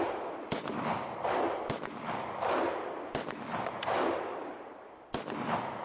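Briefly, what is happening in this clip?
Star 9 mm semi-automatic pistol, a 1911 clone, firing eight shots of Speer Lawman 9 mm Luger.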